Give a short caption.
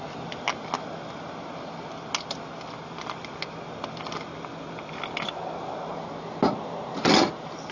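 Clicks and clatter of spice jars being picked up, opened and set down on a plastic plate and a steel benchtop.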